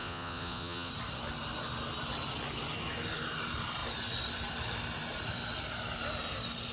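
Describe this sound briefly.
Small toy quadcopter drone's motors whining faintly, the high whine drifting up and down in pitch as it flies.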